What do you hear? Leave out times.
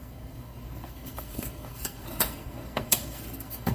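Cookware being handled: a utensil clinking, knocking and scraping against a stainless saucepan in a dozen or so irregular strikes, with a low steady hum underneath.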